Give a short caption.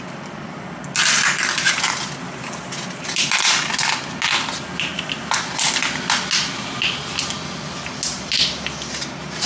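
A small plastic spoon clicking and scraping against a thin plastic candy tray while stirring and scooping small crunchy candy balls, in irregular bursts of sharp crackles and clicks.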